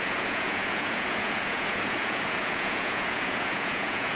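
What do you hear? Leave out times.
Heavy rain pouring down in a sudden downpour: a loud, steady hiss with no break.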